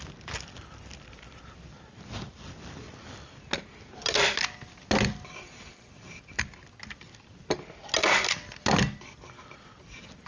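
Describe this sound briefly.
Staple gun driving staples through polyfill batting into a plywood stool top.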